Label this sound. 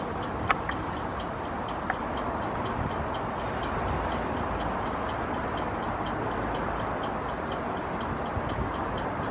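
signal relay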